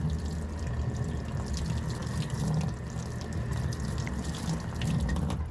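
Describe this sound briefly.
Water running from a utility-sink faucet and splashing over a stainless steel trim molding as it is rinsed clean of polishing compound.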